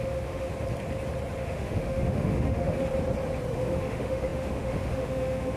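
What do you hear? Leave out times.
Small harbour boat's engine running steadily underway: a low rumble with a steady hum.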